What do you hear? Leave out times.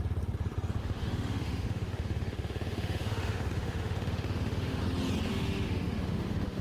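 Small motorcycle engine running steadily on the move, with road noise.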